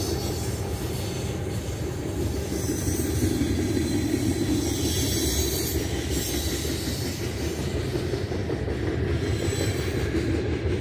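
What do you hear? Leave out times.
Freight cars of a long Union Pacific manifest train rolling past on steel wheels and rail: a steady rumble and rattle that swells and fades as the cars go by.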